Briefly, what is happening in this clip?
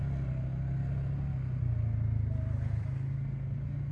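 ATV engine running as the quad rides along a trail.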